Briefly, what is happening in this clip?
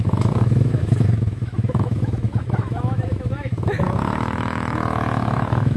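Motorcycle engine running and revving up and down, with people's voices.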